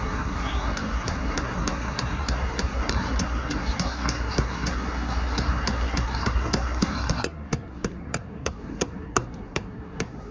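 A tent stake being hammered into gravelly ground, with sharp, even strikes about three a second. A low background rumble underneath drops away about seven and a half seconds in while the strikes go on.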